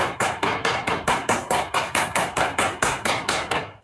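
Wooden meat mallet pounding a thin slice of beef on a wooden cutting board to tenderise it, in quick even strokes about four a second that stop near the end.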